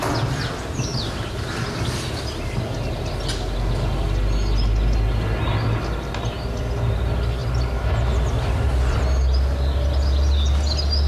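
Outdoor ambience of small birds chirping over a steady low rumble that grows stronger in the second half, with a few faint clicks.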